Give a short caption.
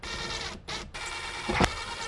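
Cordless driver running in several short bursts as it drives in the screws that bolt a car-door speaker bracket into the door.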